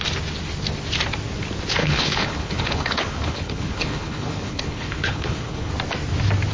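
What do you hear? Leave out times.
A pencil drawing on paper: short scratchy strokes.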